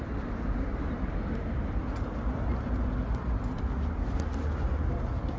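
Steady outdoor street ambience: a low rumble with a hiss above it, and a few faint ticks in the middle.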